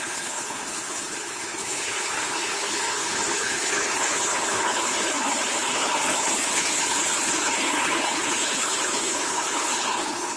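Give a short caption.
Hughes 500 helicopter in flight: a steady high whine and rotor noise whose tone sweeps and swirls up and down as it moves about in the air.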